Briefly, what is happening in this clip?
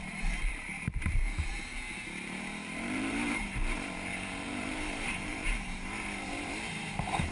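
Dirt bike engine running close to the microphone, its revs rising and falling as it rides a dirt motocross track, with several sharp knocks along the way.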